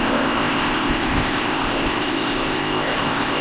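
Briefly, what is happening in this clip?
Krone BiG X forage harvester running steadily while chopping maize.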